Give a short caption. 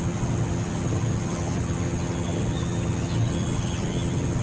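A steady low hum that does not change, with a few faint clicks over it.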